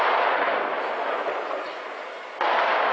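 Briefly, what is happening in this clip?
Heavy gunfire from tanks on a ridge.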